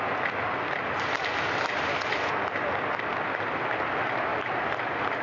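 Large ballpark crowd applauding steadily.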